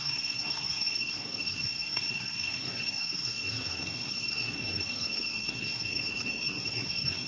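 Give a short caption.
Steady, unbroken high-pitched insect drone holding two even pitches, over a low continuous rumble.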